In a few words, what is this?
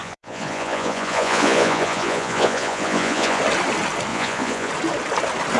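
waves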